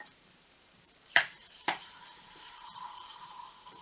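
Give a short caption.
Vinegar poured from a glass bottle into a glass tumbler.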